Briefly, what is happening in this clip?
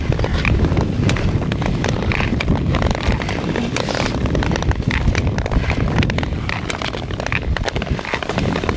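Wind buffeting the microphone while skating over natural river ice, with a dense, irregular run of sharp clicks and crackles from skate blades on the ice.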